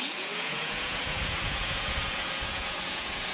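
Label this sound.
angle grinder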